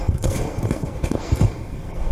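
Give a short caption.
Metal measuring spoons clinking and knocking as minced garlic is scooped from a jar and tipped into a mixing bowl, with a short scrape and a few sharper clatters of the spoon ring.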